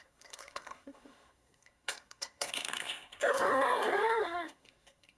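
Hard plastic toy capsules clicking and clattering as they are handled, pulled apart and set down on a table. About three and a half seconds in, a wavering squeal lasting about a second is the loudest sound.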